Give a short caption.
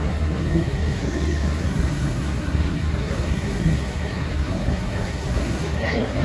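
Peak Tram funicular car running on its track, a steady low rumble heard from inside the car, with people talking now and then over it.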